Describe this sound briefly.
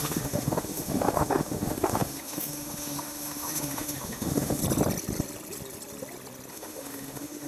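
Old Scania truck's diesel engine revving in repeated surges with rising and falling pitch.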